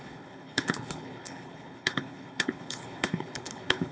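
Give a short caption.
Scattered sharp clicks and light taps, some single and some in quick clusters, with a few short rustles, over a faint steady hum.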